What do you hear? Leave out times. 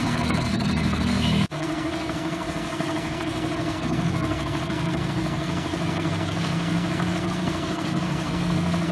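Yamaha Sniper 150's single-cylinder engine, fitted with a dry clutch, idling steadily.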